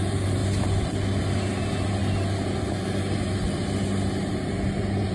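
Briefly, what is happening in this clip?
Tractor engine and New Holland ProBelt round baler at work, a steady low drone.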